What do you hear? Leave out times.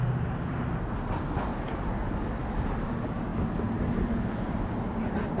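Steady rumble of passing road traffic.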